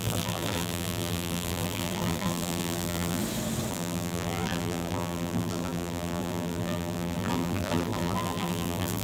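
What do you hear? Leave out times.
Food sizzling as it fries in pans on a stove, with occasional clicks and scrapes of spatulas and chopsticks stirring in the pans.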